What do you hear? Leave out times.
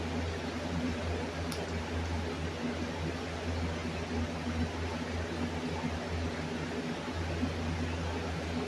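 Room tone.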